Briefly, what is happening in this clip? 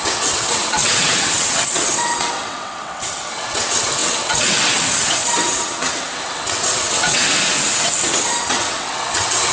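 80PN connector automatic assembly machine running in repeated cycles.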